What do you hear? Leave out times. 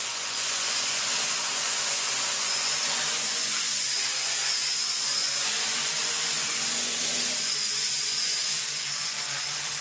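The four brushless motors and propellers of an RCtimer 450 V2 quadcopter run on its maiden hover, lifting it off the floor and holding it just above it. The rotor hum wavers up and down in pitch as the throttle and the flight controller adjust, over a steady high whine.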